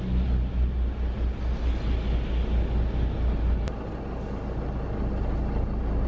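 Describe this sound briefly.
Minibus engine and road noise heard from inside the cabin while driving on wet roads: a steady low rumble.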